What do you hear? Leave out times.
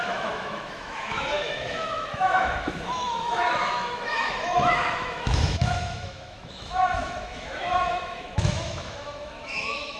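Rubber dodgeballs bouncing on a wooden gym floor: a handful of separate low thuds that echo in the large hall, with players' voices in the background.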